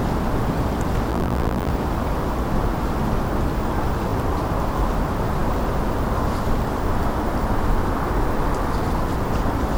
Late evening recording at Birchen Copse, Woodcote. The bleats of sheep from a nearby farm, owls some way off, the creaking of trees and rustling movements of small animals in the bushes close-by, heard over a shifting drone of cars on the nearby A4074, trains on the Reading-Oxford mainline and planes passing high overhead. Recorded using a spaced pair of Sennheiser 8020s at 3m height on an SD788T.